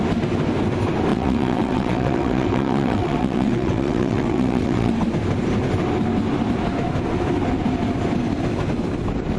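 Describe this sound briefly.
Trains running on the station tracks.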